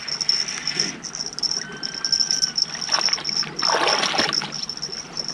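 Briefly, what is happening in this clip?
A hooked bream splashing at the surface in shallow water as it is drawn to the bank and taken by hand.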